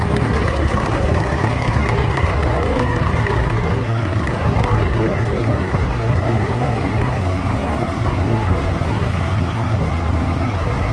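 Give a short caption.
Vintage tractor engines running steadily as a procession of old tractors drives slowly past, among them Fordsons, a David Brown and a grey Ferguson, giving a continuous low engine hum.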